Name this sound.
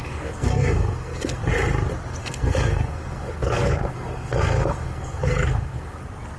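lion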